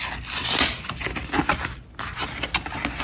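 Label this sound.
plastic wrap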